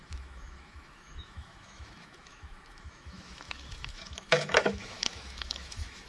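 A stick knocking against a plastic tub as a tarantula is lowered into it: a cluster of sharp knocks about two-thirds of the way in, with scattered lighter clicks and low rumble around them.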